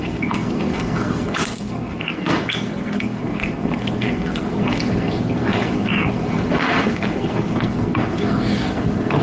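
Close-up eating of snow crab legs: wet chewing and mouth noises, with scattered sharp cracks and clicks of crab shell being handled and pulled apart, the loudest about six and a half seconds in.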